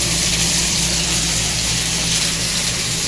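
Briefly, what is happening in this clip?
Tortillas frying in a pan on a gas stove: a steady sizzle over a low steady hum.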